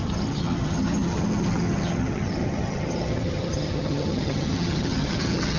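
BMW R1200GS Adventure's boxer-twin engine running as the motorcycle is ridden, with wind rumble on the microphone; it gets a little louder about a second in.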